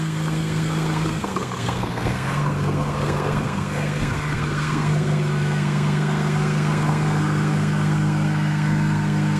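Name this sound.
diesel engine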